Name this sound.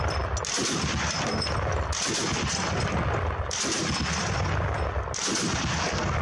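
machine gun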